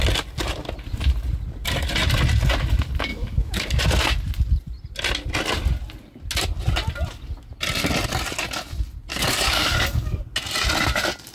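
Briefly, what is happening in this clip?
Irregular crunching, rustling and knocking, as of things being handled and moved about, in uneven bursts with sharp clicks between them.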